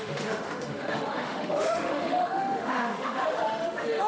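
Overlapping chatter of many people talking at once in a large room, with no single clear voice.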